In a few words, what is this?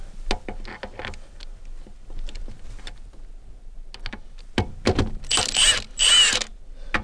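impact wrench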